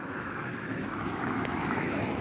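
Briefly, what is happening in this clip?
A vehicle passing by on the road.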